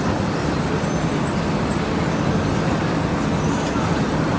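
Steady, loud din of factory machinery: chain-driven conveyors carrying rows of coated welding rods.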